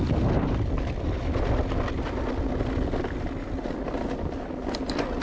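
Wind rushing over the microphone and tyre rumble from an e-mountain bike riding a trail, with a few sharp rattles about four and a half seconds in.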